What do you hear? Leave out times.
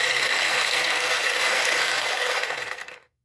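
Small electric food chopper running steadily as it chops zucchini.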